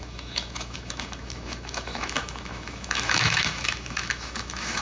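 Clear plastic toy packaging being pried open and handled by small hands: a run of light clicks and crinkles, with a louder clatter of plastic a little over three seconds in.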